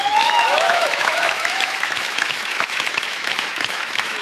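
Studio audience applauding, a dense patter of many hands clapping that is loudest at the start and eases off slightly toward the end.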